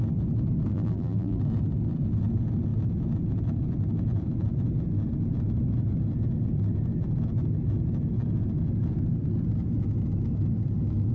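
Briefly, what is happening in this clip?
Steady low rumble of an airliner in flight, heard inside the passenger cabin: engine and airflow noise.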